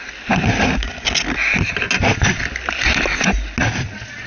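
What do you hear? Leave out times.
Rustling, bumps and frequent sharp knocks on a chest-strapped GoPro as the small child wearing it moves and reaches about at a wooden table, with a low rumble of handling noise.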